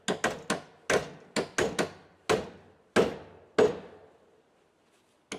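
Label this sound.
hammer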